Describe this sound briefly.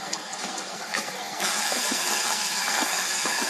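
Outdoor bushveld ambience: a steady background hiss with many short, high bird chirps throughout.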